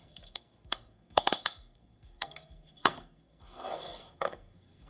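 Metal spoon and bowls knocking and clinking against a stainless mesh sieve as flour is spooned and tipped into it: a handful of sharp knocks, a quick cluster of them about one and a half seconds in, with a brief scraping rustle a little after the middle.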